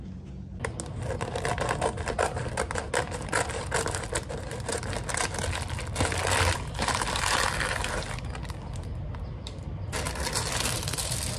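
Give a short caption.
Plastic food packet crinkling and rustling as it is handled and opened, in two spells.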